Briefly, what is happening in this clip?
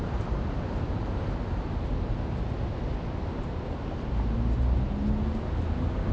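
Seafront street ambience with wind rumbling on the microphone; a vehicle passes.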